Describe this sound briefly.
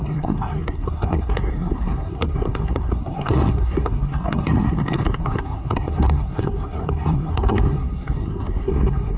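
Gusty wind buffeting a GoPro Hero 2's microphone on a boat, a steady low rumble with irregular sudden gusts, over water sloshing on choppy harbour water.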